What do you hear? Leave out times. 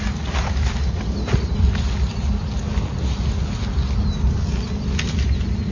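Cattle walking and grazing in dry corn stalks: scattered crackling and rustling of the stalks under hooves and mouths, over a steady low rumble.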